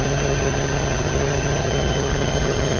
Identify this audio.
Sound effects > Objects / House appliances
Washing machine centrifuge 2
Our washing machine doing its water-extraction business on clothes being laundered.
washer, laundry